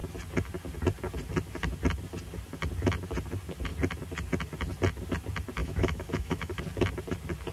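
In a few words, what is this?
attaché case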